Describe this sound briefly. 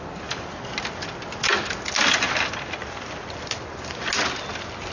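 Folding hand saw cutting through a wooden branch with quick, even back-and-forth strokes.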